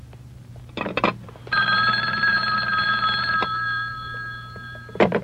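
A telephone bell ringing: one long ring of about two seconds that then fades away. A couple of knocks come just before it, and another sharp knock near the end.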